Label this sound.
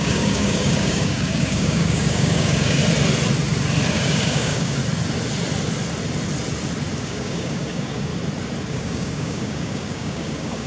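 background noise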